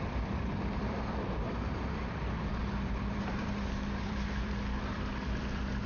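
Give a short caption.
Bicycle rolling along a paved path, with wind buffeting the camera microphone over the sound of the tyres, and a steady low hum that drops out now and then.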